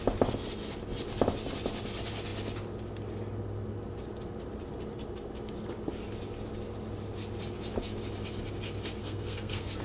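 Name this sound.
paintbrush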